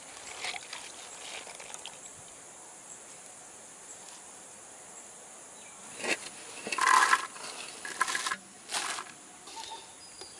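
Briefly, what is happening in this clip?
Hands handling and tipping chopped shallots and green chillies into a clay cooking pot, heard as two spells of rustling and clattering, over a steady high-pitched insect chirring.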